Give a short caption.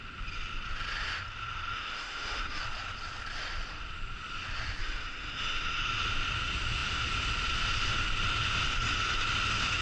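Skis running down a groomed piste, with a steady hiss and scrape of the ski edges on hard-packed snow and wind rumbling on the microphone.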